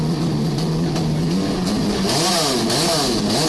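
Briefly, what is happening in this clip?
Drag racing motorcycle engine idling and being blipped.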